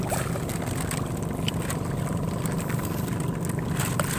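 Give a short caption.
Small wooden banca moving on open lake water: a steady low drone with scattered small knocks and clicks from the boat and the water.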